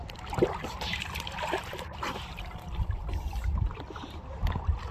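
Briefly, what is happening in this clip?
Water sloshing and splashing at the surface close to the microphone as young fur seals swim around it, with uneven low rumbling swells and a few small clicks.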